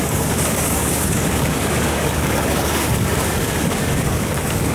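Wind buffeting the microphone over the steady wash of river water and the low rumble of an inland cargo barge passing under way.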